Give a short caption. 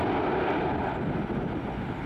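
Boeing 737-800's twin CFM56-7B turbofan engines at takeoff power during the takeoff roll.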